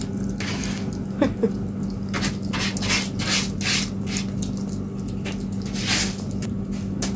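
Cats eating: irregular wet chewing and smacking clicks over a steady low hum, with a brief faint squeak about a second in.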